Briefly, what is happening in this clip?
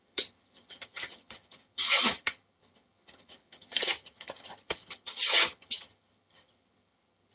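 Sheet of paper being cut with a cheap multitool's knife blade in a sharpness test: about a dozen short papery rasps with pauses between. The blade snags and tears more than it slices, which the owner takes to mean it still needs sharpening.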